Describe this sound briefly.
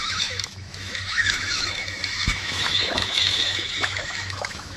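Spinning reel being cranked as a small hooked bass is reeled in, with a few splashes at the surface and a steady low hum underneath.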